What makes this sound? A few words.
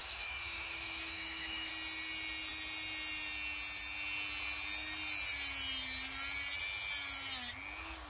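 rotary tool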